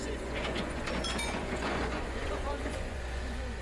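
Hitachi EX60 mini excavator's diesel engine running steadily under load, with a few short sharp clinks about a second in.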